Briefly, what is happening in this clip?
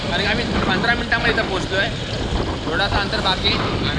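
Wind rushing over the microphone on a moving motorcycle, with the engine running underneath, a steady low roar. A man's voice carries on over it throughout.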